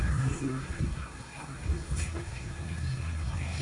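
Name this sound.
background drone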